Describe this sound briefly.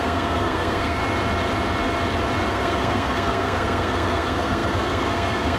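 Helicopter in flight heard from aboard: a loud, steady drone of engine and rotor with a few constant high whining tones over it.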